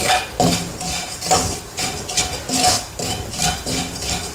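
Wooden spatula stirring and scraping grated coconut around a black pan as it dry-roasts, in faint, short, irregular strokes.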